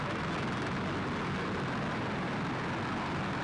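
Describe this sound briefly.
Loud, steady drone of running military aircraft engines, an even rushing noise that does not let up.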